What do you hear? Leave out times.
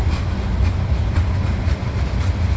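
Freight cars rolling past at close range: a steady, loud rumble of steel wheels on rail with a fast run of clicks over the rail joints.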